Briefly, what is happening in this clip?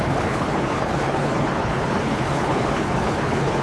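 Steady drone of a jet airliner in flight heard from inside the cabin: engine and airflow noise, a low even rush with a faint hum underneath, unchanging throughout.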